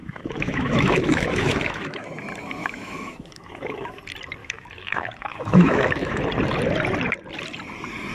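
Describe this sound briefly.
A scuba diver breathing through a regulator underwater.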